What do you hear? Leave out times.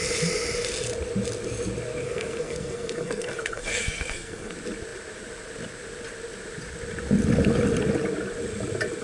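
Scuba diver breathing through a regulator underwater.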